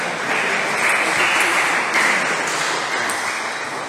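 Spectators applauding at the end of a table tennis rally, the clapping fading away near the end, with a few light clicks of ping-pong balls.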